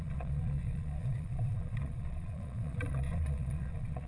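Sportfishing boat's engine running steadily under way, a constant low hum with a rumble of water beneath it, and a few faint clicks.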